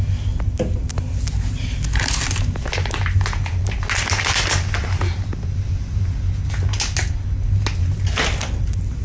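Rustling and crinkling of bags and clothing being handled in a packed suitcase, in irregular bursts, over a steady low hum.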